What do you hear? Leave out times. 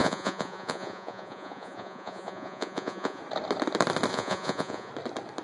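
Aerial firework shells bursting in rapid volleys, a dense run of bangs and crackling with brief lulls between the clusters.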